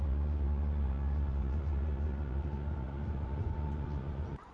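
Steady low rumble and road noise of a moving vehicle heard from inside the cabin, cutting off suddenly about four and a half seconds in.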